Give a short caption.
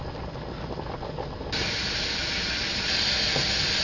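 Hands-on kitchen prep.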